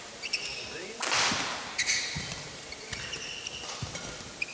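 Badminton rally: rackets strike the shuttlecock with sharp cracks, the loudest just over a second in and another about a second later. Shoes squeak on the court floor in short chirps between the hits.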